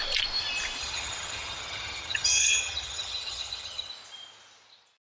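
Woodland ambience of birds chirping and calling over a soft background hiss, with a couple of louder short calls. It fades out to silence near the end.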